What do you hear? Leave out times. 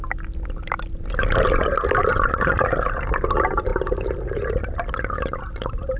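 Muffled rushing and gurgling of river water over a camera held underwater, with two louder surges.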